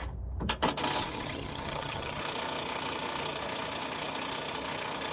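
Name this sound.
power wrench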